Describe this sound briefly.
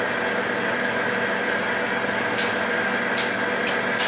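Metal lathe running with a steady gear hum while a boring bar cuts the bore of a large steel drive sprocket, chips crackling and rattling as it cuts.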